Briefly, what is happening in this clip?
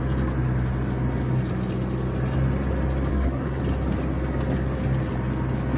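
Land Rover Defender's diesel engine running as it drives up a rough dirt track, heard from inside the cabin.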